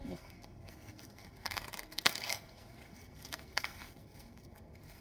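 Sweetcorn plant leaves and husk rustling and tearing as an ear of corn is pulled from the stalk. The sound comes in a few short bursts, loudest about two seconds in, with smaller ones near four seconds.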